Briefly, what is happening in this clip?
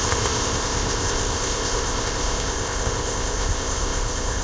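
Chunk of beef sizzling steadily in melted margarine in a frying pan.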